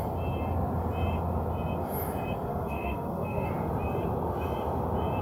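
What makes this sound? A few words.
bird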